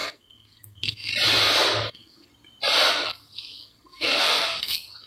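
A person breathing heavily close to the microphone: a run of about five breaths, each a short airy hiss, coming roughly every second and a half.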